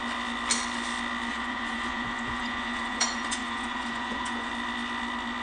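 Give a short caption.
Steady electric hum of a tabletop fondue fountain's motor pumping cheese sauce.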